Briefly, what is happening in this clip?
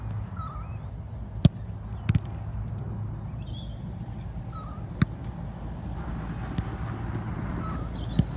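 Sharp knocks of a soccer ball being kicked on grass, a few scattered through, one of them a quick pair, with short bird calls and a steady low hum behind.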